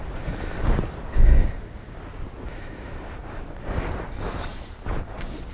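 Rustling and soft irregular thumps of handling and movement close to the microphone, with one heavier low thump about a second in.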